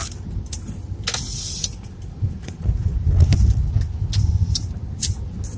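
Road noise inside a Suzuki Swift hatchback's cabin while driving: a low rumble of engine and tyres, with scattered light clicks and rattles. The rumble grows louder from about two and a half seconds in.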